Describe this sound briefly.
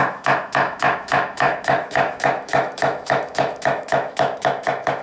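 Chef's knife cutting an onion on a wooden cutting board: two single cuts.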